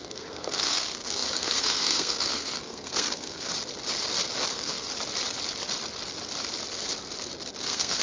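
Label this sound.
plastic bag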